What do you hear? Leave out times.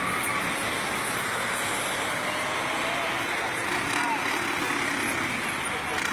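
Loud, steady street din of minibus engines and a crowd of many voices talking and calling at once.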